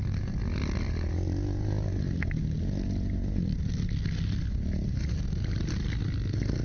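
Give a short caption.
Motocross dirt bike engine heard close up, revving up and dropping back again and again as the rider accelerates, shifts and brakes around the track, with wind rush and clattering from the bike over the rough ground.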